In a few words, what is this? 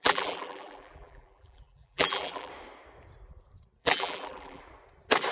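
pistol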